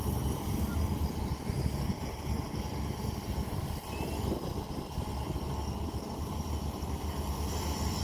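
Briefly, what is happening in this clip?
Diesel engines of a Caterpillar 320B tracked excavator and a Shantui DH17 bulldozer running steadily together during a recovery, a deep continuous engine drone.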